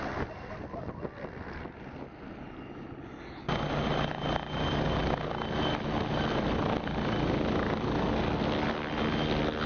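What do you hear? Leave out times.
Helicopter running as it comes in low and sets down, the main rotor and engine making a steady sound.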